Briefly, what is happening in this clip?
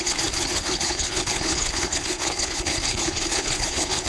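Friden square-root electromechanical calculator running a multiplication. Its motor hums steadily under a rapid, even clatter from the gear train. The machine is multiplying the square root of 2 it has just computed (1.414213562) by itself as a check.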